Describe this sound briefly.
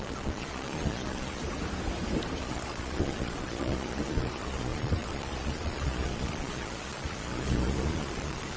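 Steady rain with rolling thunder.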